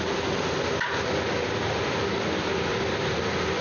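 Steady sizzle of browned onions and red spice masala frying in hot oil in a large aluminium cooking pot, with a single knock about a second in.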